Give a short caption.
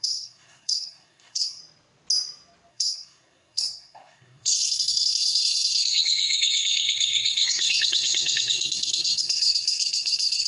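Lovebird calling.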